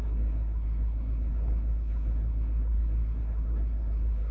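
Scania R450 truck's engine and road noise heard from inside the cab while driving: a steady low rumble.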